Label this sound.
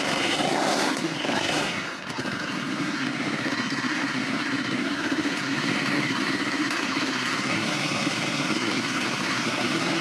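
motorcycle engine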